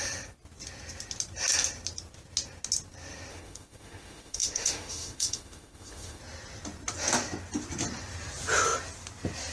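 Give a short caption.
Light clicks and taps as a 3D-printed PLA+ hook-hanger is handled and hung on a wooden block.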